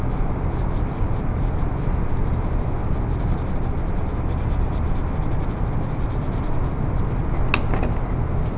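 Graphite drawing pencil (4B) shading on paper: a steady rubbing scratch of quick, short strokes. A single sharp click sounds about seven seconds in.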